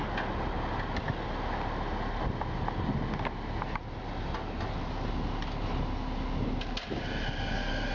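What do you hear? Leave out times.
Boom truck's engine running steadily.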